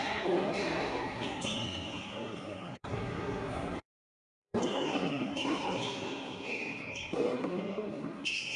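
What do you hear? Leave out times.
Tennis rally in an indoor hall: repeated racquet strikes and ball bounces on a hard court, each echoing in the hall.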